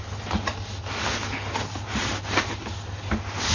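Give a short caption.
Cardboard box being opened by hand, with the flaps folded back and the contents shifted, giving scattered rustles and scrapes.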